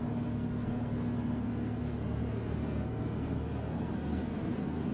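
Volvo B7TL bus's diesel engine and cooling fan running, heard from inside the moving bus, with a steady whine over the engine drone that weakens and breaks up about two and a half seconds in.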